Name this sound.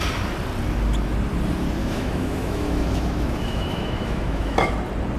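ambient noise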